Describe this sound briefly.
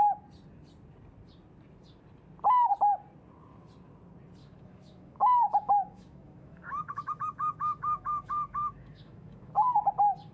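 Zebra dove (perkutut) calling.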